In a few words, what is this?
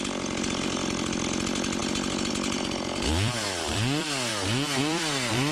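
chainsaw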